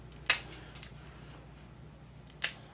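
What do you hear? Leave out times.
Small pet nail clippers cutting a dog's toenails: a few sharp, separate snips.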